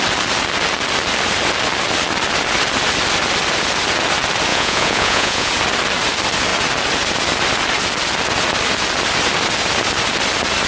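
Steady hiss with a few faint clicks and pops scattered through it: surface noise from an old 16mm film print transfer, with no other sound.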